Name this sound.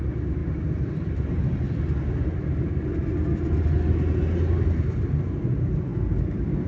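car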